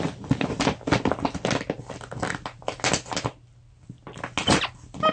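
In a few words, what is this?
plastic bag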